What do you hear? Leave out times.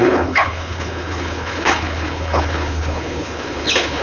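Handling noise.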